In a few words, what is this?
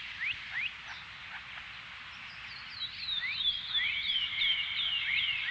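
animal calls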